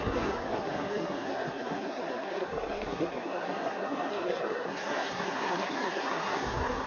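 Running water of a small forest creek, a steady rushing hiss, with a few faint low knocks.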